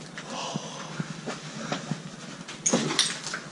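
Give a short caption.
Footsteps crunching and scuffing over rubble and debris, with scattered irregular clicks and cracks.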